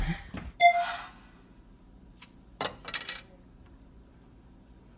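A single bright, bell-like ding about a second in, ringing briefly as it fades, followed a couple of seconds later by a few light clicks and clinks.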